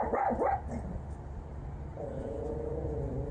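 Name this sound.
puppy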